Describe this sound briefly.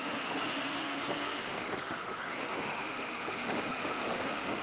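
Motorcycle engine running while riding, heard from a camera on the bike, over steady road and wind noise.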